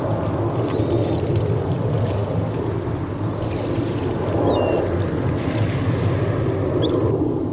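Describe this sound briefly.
Low, steady rumble of ship engines carried across the water from an LPG tanker and its two tugs, with several short, high bird calls over it.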